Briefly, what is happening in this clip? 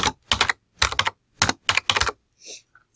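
Typing on a computer keyboard.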